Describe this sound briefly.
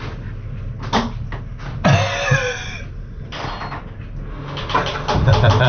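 Knocks and a scrape as a foam-core fibreglass floor panel is lifted and hung from a hand-held luggage scale.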